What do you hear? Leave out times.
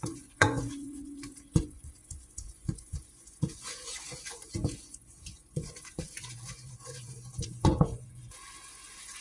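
Onions, green peppers and garlic sizzling in browned butter in a stainless steel pot while a wooden spoon stirs them, knocking against the pot several times.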